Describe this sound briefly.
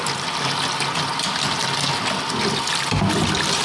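Running water splashing steadily, with scattered light knocks throughout.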